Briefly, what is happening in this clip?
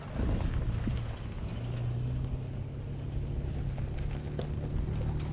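2007 Toyota FJ Cruiser's 4.0-litre V6 engine working under load as the truck climbs a steep dirt hill.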